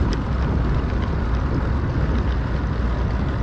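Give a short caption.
Wind buffeting the microphone on a moving bicycle, a steady low rumble with a rushing hiss.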